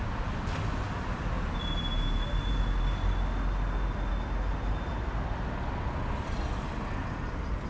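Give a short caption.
Street traffic on a wide boulevard: a steady low rumble of cars passing.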